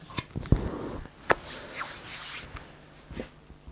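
Hands handling RC truck parts on a workbench: a few soft knocks and clicks in the first second and a half, then a brief rustle, with faint ticks near the end.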